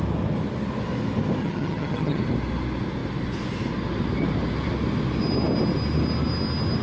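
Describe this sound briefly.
Truck engine running with a steady low drone.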